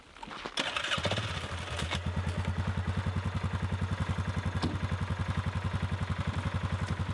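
A vehicle engine starts about half a second in and settles into an even, rapidly pulsing idle.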